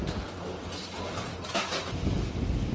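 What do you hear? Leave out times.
E-waste PCB dismantling machine running: a steady low rumble with circuit boards and loose parts clattering in its drum.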